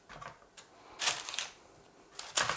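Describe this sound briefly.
Baking parchment rustling and crinkling on a metal baking tray as dough buns are set down on it, with irregular short rustles and soft taps.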